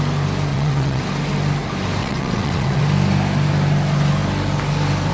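Small 10 hp outboard motor running steadily at speed, pushing a small open boat across choppy water, with the rush of water and wind under the engine drone.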